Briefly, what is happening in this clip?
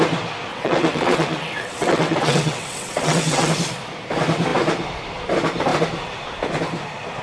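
Electric locomotive and long container freight train passing close by.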